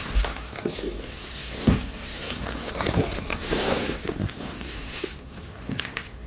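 Plastic sleeve pages of a trading-card binder crinkling and rustling as they are handled and turned, with scattered light clicks and taps; the busiest rustle comes about three and a half seconds in.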